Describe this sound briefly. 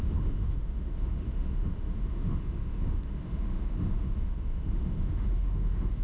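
Inside a moving TTC streetcar (Bombardier Flexity Outlook): a steady low rumble of the car running on its rails.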